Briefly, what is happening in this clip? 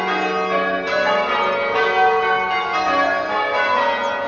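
Church bells being rung in changes: a continuous, even run of bell strikes from the tower's ring.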